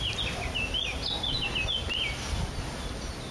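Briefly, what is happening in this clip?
Great spotted woodpecker nestling begging calls from the nest hole.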